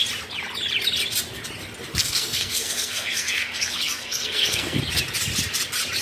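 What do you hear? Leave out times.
A flock of budgerigars chattering: a dense, unbroken mass of high chirps, warbles and squawks.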